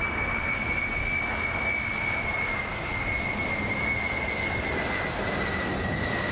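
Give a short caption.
Boeing 747 (VC-25A) jet engines on landing approach.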